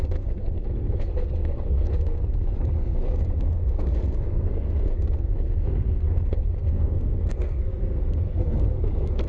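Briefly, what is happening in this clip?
Steady, loud low rumble of wind buffeting a bicycle-mounted GoPro's microphone as the bike rolls along a dirt and gravel track, with frequent small clicks and rattles from the tyres and bike over the rough surface.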